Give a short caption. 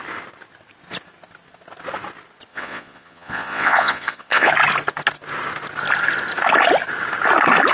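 Shallow muddy water splashing and sloshing as a person wades and digs by hand in the mud under a log for a crab hole.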